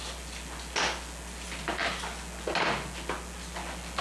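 Handling noise: about five short knocks and clunks of boxes and toys being moved about, the loudest about two and a half seconds in.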